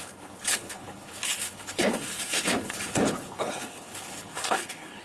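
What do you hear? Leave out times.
A steel Class 3 receiver hitch being pushed up against a pickup's frame rails, knocking and scraping irregularly.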